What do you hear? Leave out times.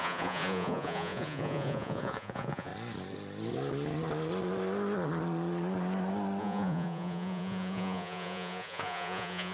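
Alpine A110 rally car's 1.8-litre turbocharged four-cylinder engine at full race revs as the car passes.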